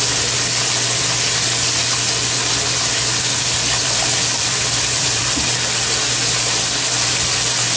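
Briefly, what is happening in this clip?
Battered chicken wings deep-frying in hot oil in a wok: a steady, continuous hissing sizzle of bubbling oil, with a low steady hum underneath.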